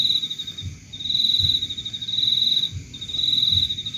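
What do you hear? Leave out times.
Insects chirping.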